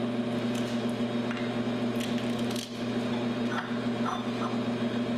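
A steady low hum fills the background, with a few faint, soft clicks and cuts of a small paring knife trimming Brussels sprouts.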